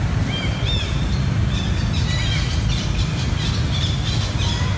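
Birds chirping in a run of short, high, quick notes, over a steady low outdoor rumble.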